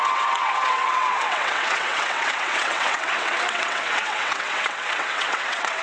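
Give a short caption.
A crowd applauding with steady, dense clapping.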